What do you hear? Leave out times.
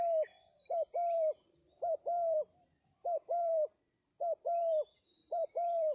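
Bird-lure call.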